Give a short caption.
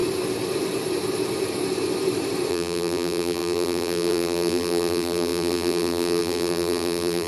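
Steady mechanical hum and hiss of industrial 3D-printing machinery running, even and unbroken, with no distinct knocks or changes.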